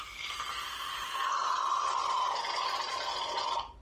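Aerosol whipped-cream can sprayed straight into the mouth in one long continuous hiss. It grows louder about one and a half seconds in and cuts off just before the end, as the can is emptied.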